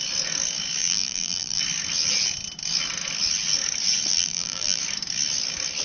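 A Shimano Stratic 2500 spinning reel being cranked steadily with a mechanical whirring as a hooked fish is reeled up through the ice.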